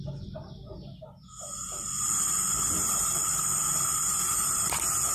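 Gas blow torch on an LPG canister hissing as gas flows from the unlit nozzle. The hiss rises in about one and a half seconds in and then holds steady, and a sharp click comes near the end.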